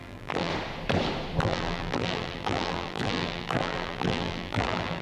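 Color guard marching in step across a hardwood gym floor: about ten evenly spaced footfalls, just under two a second, each echoing in the hall.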